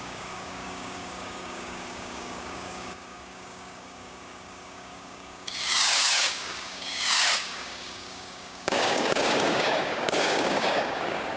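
Sun Ring consumer rockets going up one after the other, each a short whistling whoosh falling in pitch. About eight and a half seconds in they burst with a sudden loud report and crackling, a second burst following about a second and a half later.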